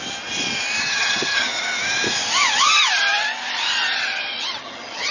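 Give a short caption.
FPV quadcopter drone's motors and propellers whining, the pitch swinging up and down as the throttle changes.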